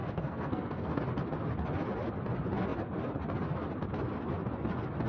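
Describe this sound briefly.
A car driving along a wet, broken road: a loud, steady rush of tyre and wind noise, with a rough rumble low down.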